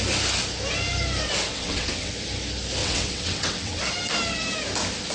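A cat meowing twice, two drawn-out meows about three seconds apart, with a few faint clicks of a spoon against a plastic tub.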